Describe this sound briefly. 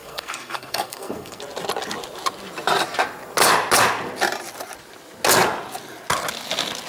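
Pneumatic coil roofing nailer firing nails through step flashing into the roof deck.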